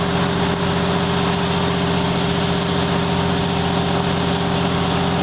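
Moving train heard from a carriage window: the steady drone of its diesel engine over the rumble of wheels on the track. The sound cuts off suddenly near the end.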